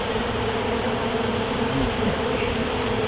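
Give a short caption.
Honey bees buzzing from an opened hive in a steady, dense hum.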